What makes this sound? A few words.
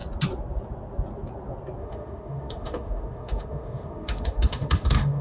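computer keyboard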